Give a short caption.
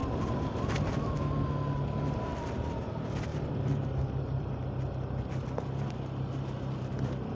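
Bajaj Pulsar NS200's single-cylinder engine running on the move, with wind rushing over the microphone.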